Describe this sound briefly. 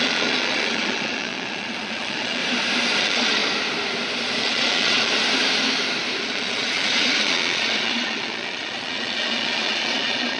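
Passenger coaches of a PKP Intercity train rolling past at speed.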